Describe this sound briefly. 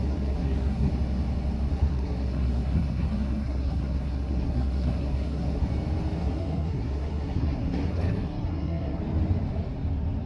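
Scania L94UB Wright Solar bus's 9-litre diesel engine working hard under acceleration, a steady, loud, low-pitched rumble heard from inside the saloon.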